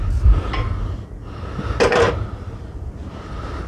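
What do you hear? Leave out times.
Cleaning oil off around the rear differential filler plug.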